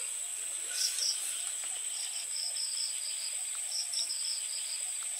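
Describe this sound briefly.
Insects, crickets among them, keep up a steady high-pitched drone.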